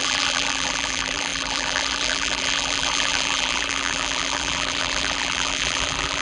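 Radio-controlled helicopter in flight, its rotor and motor giving a steady hum with a thin high whine, unchanging in pitch.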